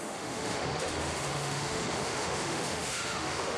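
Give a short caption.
Oxy-fuel cutting torch hissing and crackling as it cuts the steel fan housing.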